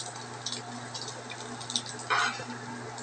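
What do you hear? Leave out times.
Spatula and fork scraping and knocking against a nonstick frying pan as patties sizzle in it, over the steady hum of an induction cooker.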